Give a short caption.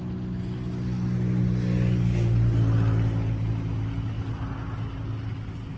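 A motor vehicle passing on the road.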